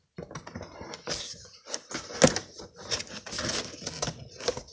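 Cardboard packaging being handled: an action figure's inner box scraping and rustling as it is pushed into a tight outer cardboard box, with scattered clicks and one sharp knock about two and a half seconds in.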